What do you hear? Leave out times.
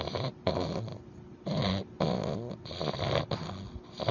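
Bulldog puppy snoring in its sleep.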